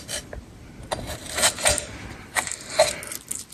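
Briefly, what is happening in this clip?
Knife blade cutting raw turkey and scraping along the breastbone as the breast meat is worked off the bone: faint, irregular short scrapes.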